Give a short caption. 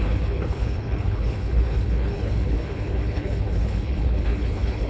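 Freight train rolling along the tracks: a steady low rumble of wheels on rail.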